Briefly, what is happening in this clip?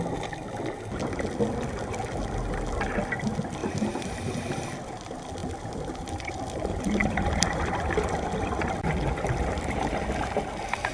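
Underwater ambience picked up by a diving camera.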